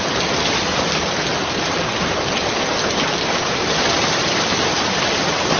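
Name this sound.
rain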